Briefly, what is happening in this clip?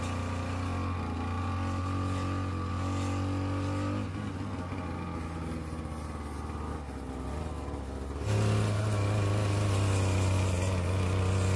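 Petrol brush cutter, a two-stroke engine carried on the back, running steadily while cutting grass and weeds.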